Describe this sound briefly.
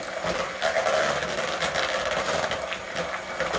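Electric hand mixer running, its beaters churning through a thick pudding mixture in a bowl.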